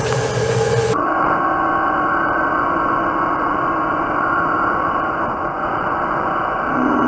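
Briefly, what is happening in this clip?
Metal lathe running through a boring pass on an aluminium hub, a steady machine hum.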